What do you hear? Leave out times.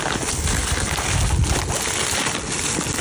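McDonald's brown paper takeout bag crinkling and rustling as it is unrolled and pulled open by hand, with handling thumps.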